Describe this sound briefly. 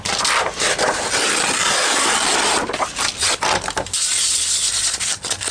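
Sandpaper lightly scuffing the hard plastic parts of a Nerf Rival blaster by hand.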